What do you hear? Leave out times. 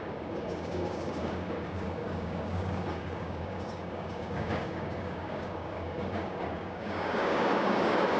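Passenger train running along the line, heard from inside the carriage: a steady rumble with a low hum.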